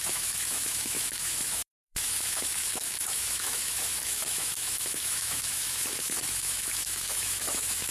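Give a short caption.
Steady rain.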